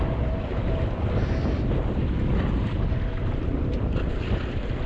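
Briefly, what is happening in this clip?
Wind buffeting the microphone, with sea waves washing beneath it in a steady, loud rush.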